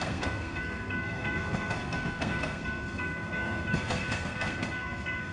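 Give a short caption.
Loaded tank cars of a long freight train rolling past close by, their wheels clattering and banging over a railroad diamond crossing in an irregular run of clicks over a steady rumble. A steady high-pitched whine of several tones sits above the clatter throughout.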